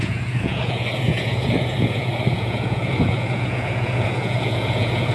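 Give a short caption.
Engine of a small tractor-mounted wheat harvester running steadily under load as it cuts, with a constant low hum.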